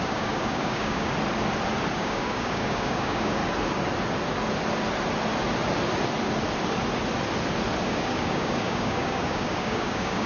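A high-speed electric train moving through the station, heard as a steady, even rushing noise with a faint low hum under it.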